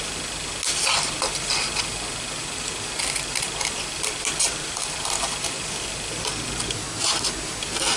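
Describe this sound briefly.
Small paper snips cutting closely around a stamped image in cardstock: quick, faint snips in clusters with short pauses between.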